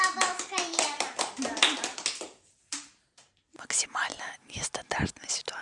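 A little girl talking excitedly, then, after a brief pause, a woman whispering close to a microphone.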